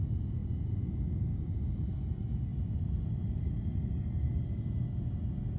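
Wind buffeting the microphone in a steady, choppy low rumble, with the faint hum of the Eachine Seagull's electric motor in flight, its pitch wavering up and down.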